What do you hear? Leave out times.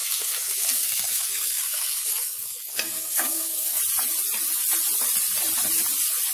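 Freshly added chopped red onion sizzling in hot oil in a stainless steel kadai, steady throughout, while a wooden spatula stirs it with occasional scrapes and knocks against the pan.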